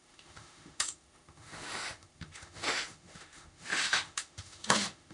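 Snap-off utility knife drawn along a plastic ruler, cutting paper in several short noisy strokes. A sharp knock about four and a half seconds in.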